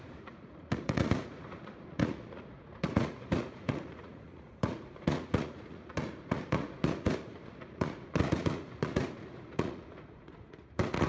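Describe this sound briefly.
Fireworks display.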